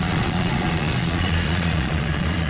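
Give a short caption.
Freight train rolling past, a steady low rumble of the cars going by with a faint, thin high-pitched wheel squeal above it, heard from inside a vehicle's cab.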